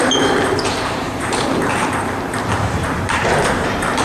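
Table tennis balls clicking irregularly off bats and tables from rallies in play around the hall, with a short high squeak about half a second in.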